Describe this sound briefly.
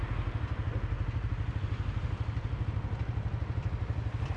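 Suzuki GSX-R motorcycle engine idling steadily while stopped.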